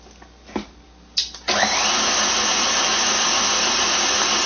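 KitchenAid tilt-head stand mixer with its wire whip, whipping cream cheese frosting. After two light clicks, the motor starts about one and a half seconds in with a short rising whine and then runs at a steady speed.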